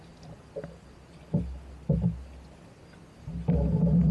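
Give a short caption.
Paddling a small boat.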